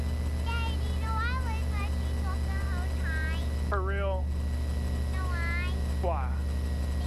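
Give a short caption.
Piper Saratoga's six-cylinder piston engine running at low taxi power, a steady low drone heard over the intercom, with a thin steady whine of intercom interference. A child's high-pitched voice comes in over it in several spells.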